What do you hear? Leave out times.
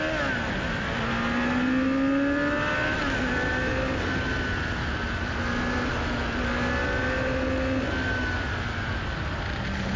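Motorcycle engine pulling away hard.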